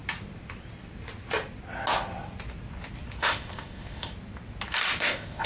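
Short, sharp metallic clicks and clacks from a PTR 91 rifle being handled, a few spread out and the loudest a close pair about five seconds in.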